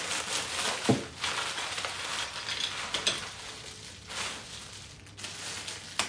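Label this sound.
bubble wrap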